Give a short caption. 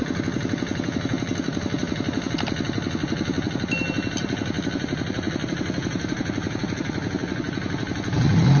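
Rice combine harvester's engine running with a fast, even chugging.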